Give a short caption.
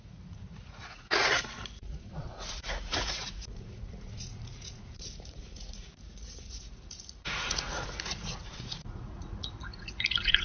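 A plastic bench scraper cutting, scraping and lifting soft, floured whole wheat ciabatta dough on a board, with irregular scrapes and soft pats.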